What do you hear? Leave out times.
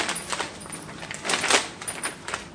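Crisp kosa silk saree fabric rustling in several short bursts as it is lifted, moved and unfolded.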